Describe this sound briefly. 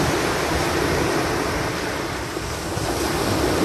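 Small waves breaking and washing up the shore in a steady surf, with wind rumbling on the microphone.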